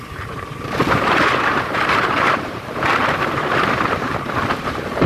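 Wind buffeting the microphone on a moving motorcycle, with road and engine noise beneath. The low wind rumble jumps suddenly louder about five seconds in.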